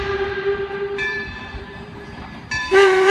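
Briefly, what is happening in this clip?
Baldwin 26 steam locomotive sounding its steam whistle in several blasts.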